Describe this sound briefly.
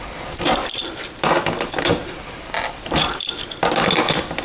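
Light metallic clicks and jingles, scattered irregularly, as a braided stainless-steel water supply line is tightened onto a dishwasher's brass elbow fitting and the hose is handled.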